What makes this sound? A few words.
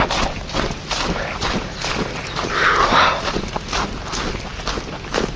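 footsteps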